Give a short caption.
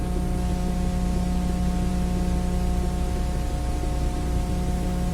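Steady electrical hum made of several fixed tones, over an even hiss: the background noise of a transfer of a silent home movie.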